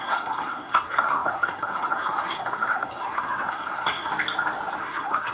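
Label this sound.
pouring tea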